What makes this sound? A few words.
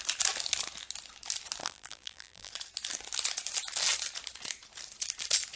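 foil wrapper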